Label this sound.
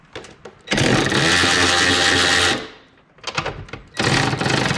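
power tool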